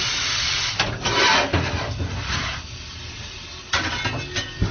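Steam locomotive cab as the regulator is eased open to start the train: a steady hiss of steam cuts off about half a second in, followed by scattered clanks and knocks over a low rumble.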